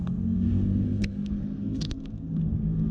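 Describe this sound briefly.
Car engine running close by in street traffic, a steady low hum.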